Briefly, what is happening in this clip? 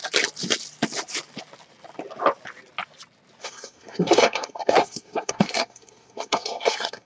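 Cellophane shrink-wrap being peeled off a trading-card hobby box and crumpled, in irregular crackles and rustles, with cardboard and foil card packs handled and a few louder, duller knocks.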